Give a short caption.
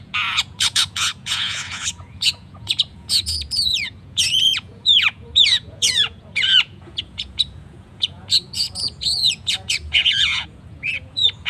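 Long-tailed shrike (cendet) singing a fast, varied medley of short chirps, whistles, sweeping slurs and harsh squawky notes, in quick phrases with brief gaps.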